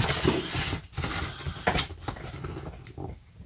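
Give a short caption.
Cardboard and plastic packaging being handled: scattered crinkles and light scrapes with a few sharper taps and clicks.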